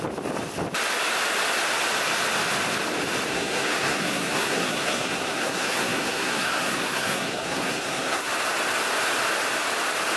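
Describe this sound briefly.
Heavy monsoon rain pouring steadily, with strong gusting wind.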